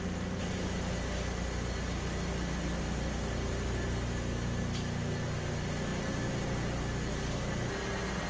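Engine-room noise of a Wärtsilä RT-flex82T seven-cylinder, low-speed two-stroke marine diesel main engine running at sea: a loud, steady drone.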